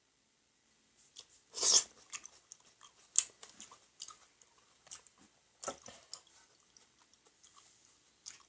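Close-up mouth sounds of eating black grapes: scattered wet chewing and biting clicks, the loudest about one and a half seconds in.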